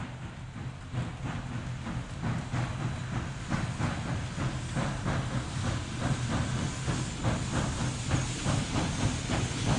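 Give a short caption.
Western Maryland 1309, a 2-6-6-2 articulated steam locomotive, pulling a freight train past: a rapid run of exhaust chuffs over steady steam hiss and a low rumble.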